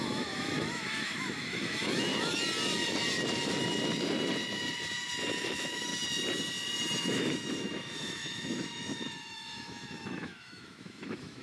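Electric ducted-fan whine of an FV-31 Cypher RC VTOL jet taking off and climbing away. The high whine rises in pitch about one and a half seconds in, holds steady, then drops and fades near the end. Gusty wind rumbles on the microphone underneath.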